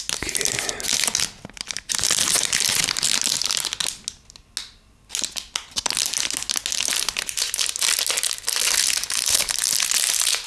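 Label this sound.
candy wrapper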